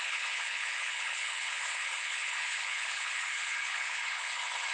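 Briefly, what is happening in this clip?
Food processor running steadily while pureeing a batch of hummus: an even whirring hiss with a faint steady whine.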